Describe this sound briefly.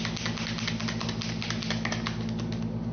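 A deck of tarot cards shuffled by hand, a rapid run of light clicks as the cards slap together.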